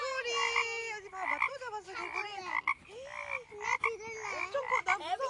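Frog croaking, a string of short pitched calls repeated over and over.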